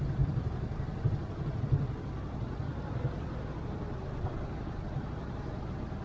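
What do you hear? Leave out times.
Motorcycle engine idling in stop-and-go traffic, with the low steady rumble of other vehicles' engines around it.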